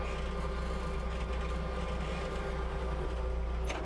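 LPG-powered Jungheinrich forklift running steadily with a low hum as it drives slowly forward, with one short sharp click near the end.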